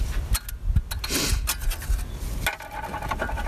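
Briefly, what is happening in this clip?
Metal scraping, clinking and knocking as the rusted catted exhaust downpipe is worked loose by hand and pulled off the turbocharger outlet flange, over a low steady rumble.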